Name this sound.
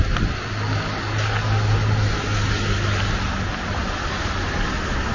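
engine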